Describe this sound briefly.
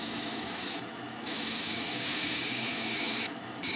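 Tiger eye stone being ground against a wet 80-grit sintered diamond wheel, shaping its 45-degree bevel.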